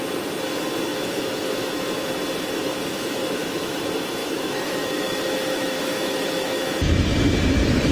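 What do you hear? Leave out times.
Steady, high turbine whine of an AH-64D Apache Longbow helicopter on the ground, holding several fixed tones over a rushing noise.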